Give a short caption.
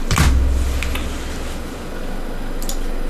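Trading cards and their packaging or plastic holders being handled on a desk.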